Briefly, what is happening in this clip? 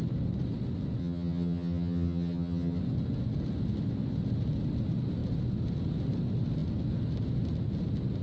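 Steady cabin noise inside a flydubai Boeing 737 taxiing: a loud, even low rumble of the jet engines at taxi power and airflow, with a faint thin high whine over it.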